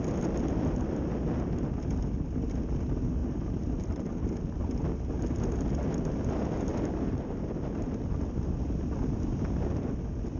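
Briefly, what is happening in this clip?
Ice boat's runners rumbling steadily over lake ice at speed, with wind buffeting the microphone.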